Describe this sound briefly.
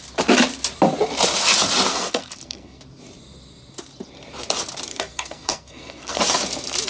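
Handling noise from the potting: bouts of crinkly rustling.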